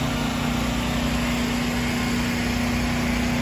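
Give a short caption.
Street noise under a steady engine hum, as from idling vehicles.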